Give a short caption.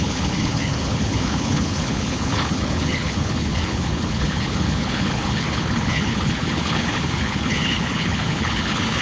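A John Deere S780 combine's diesel engine and threshing machinery running steadily as it harvests corn.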